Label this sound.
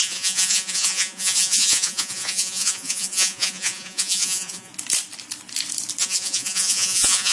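foil wrapper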